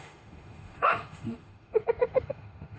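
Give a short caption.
Small puppy yapping and barking in short, high calls.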